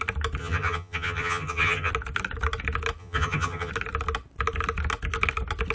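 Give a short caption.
Lily58 Pro split keyboard with a 3D-printed case, fitted with Blue Velvet tactile switches lubed with 3204 on the housings and 205g0 on dipped springs under DSA keycaps, being typed on fast and continuously. The keystrokes run densely together.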